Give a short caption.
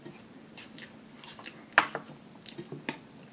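A person eating chili with saltine crackers: chewing and crunching, with scattered short sharp clicks.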